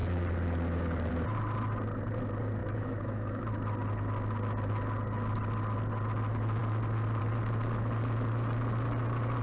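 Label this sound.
engine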